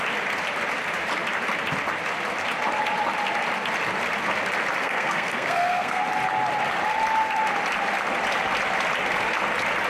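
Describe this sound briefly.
Large audience applauding steadily and at full strength.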